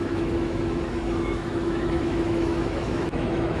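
Steady rushing background noise of a shop interior, with a constant mid-pitched hum that stops shortly before the end and an abrupt change in the sound about three seconds in.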